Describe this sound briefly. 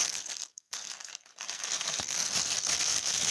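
Plastic packaging crinkling as hands handle and open a plastic mailer bag and the clear plastic bags around small plush toys, in bursts broken by short pauses.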